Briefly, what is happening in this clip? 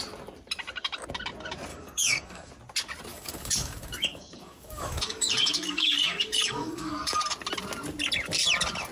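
Budgerigars chattering in many quick, sharp chirps in bursts, the agitated calls of birds fighting.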